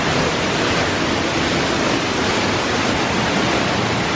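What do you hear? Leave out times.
Waterfall pouring over a rock ledge and splashing onto the rocks below, heard up close: a loud, steady, unbroken rush.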